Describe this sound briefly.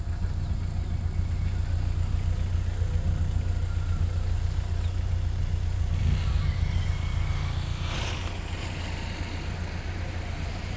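Car on the move: a steady low rumble of engine and road noise.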